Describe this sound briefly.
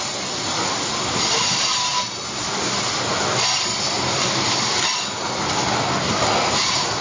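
Loaded coal hopper cars rolling past on curved track: a steady rumble of steel wheels on the rails with scattered clanks and a thin high-pitched wheel squeal on the curve.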